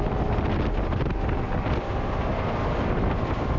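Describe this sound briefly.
V6 outboard motor running steadily at speed as the boat planes, mixed with wind rushing over the microphone and the hiss of water off the hull.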